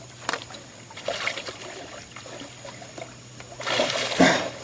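Water splashing and sloshing as a large blue catfish is brought up in a landing net at the side of a boat, in short bursts, the loudest near the end with a sharp thump.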